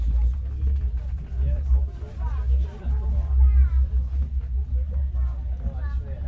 Schnellzug nach Olten, Bern, Spiez, Rollmaterial leise und gedämpft, viele Touristen und Wander.innen